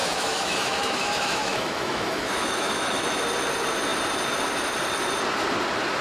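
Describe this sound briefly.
Four-wheeled electric street trams running along the track.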